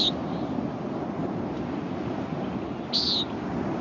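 Steady low ambient wash from a coastal park soundscape, with two short high calls, typical of birds: one right at the start and one about three seconds in.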